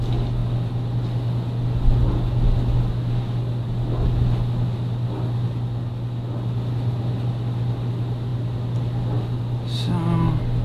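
Steady low hum of room noise, with a sharp knock about two seconds in and a few fainter knocks as a sword is handled. A short murmur of a man's voice comes near the end.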